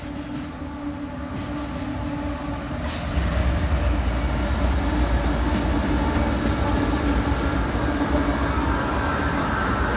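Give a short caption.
A CSX coal train's diesel locomotives approaching and passing close by, engines running under load.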